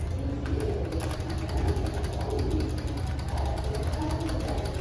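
Schindler/MEI hydraulic elevator running: a steady low hum with faint rapid ticking and rattle from the machinery and car.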